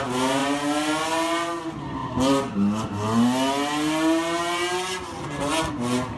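BMW E36 with an S54 3.2-litre straight-six revving hard while drifting, its pitch climbing and falling in long sweeps as the revs swing, with sharp drops in revs about two and five seconds in. Tyres squeal and smoke under the engine.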